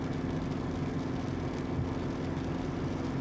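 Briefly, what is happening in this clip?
Car driving on a wet motorway heard from inside the cabin.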